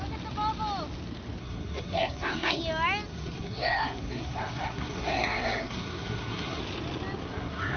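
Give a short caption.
Automatic car wash heard from inside the car: a steady low rumble of the spinning cloth brushes and machinery against the body.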